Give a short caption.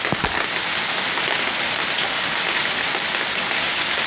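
Sleet and small hail pellets falling on pavement, parked cars and roofs: a dense, steady pattering of countless fine ticks.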